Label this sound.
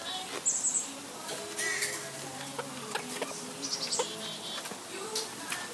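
parrot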